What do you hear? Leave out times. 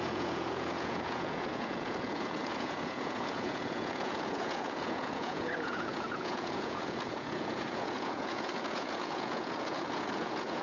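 Small moped engine running on the move over a gravel dirt track, mixed with a steady, loud rushing noise from the ride.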